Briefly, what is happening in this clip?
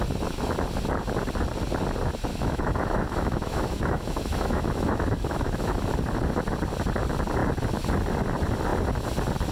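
Strong wind buffeting the microphone: a loud, continuous rushing noise that flickers rapidly in strength.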